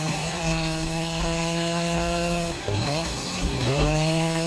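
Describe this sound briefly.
Dolmar PS-9010 two-stroke chainsaw running at full throttle while its bar cuts through a thick log.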